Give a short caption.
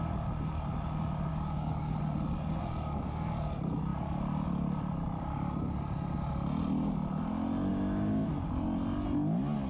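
Dirt bike engine running under way.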